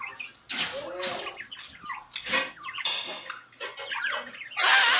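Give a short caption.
Short squawking, yelping cries.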